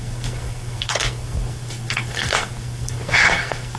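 A small plastic water bottle crinkling and crackling in the hand as someone drinks from it, in three short bursts, over a steady low hum.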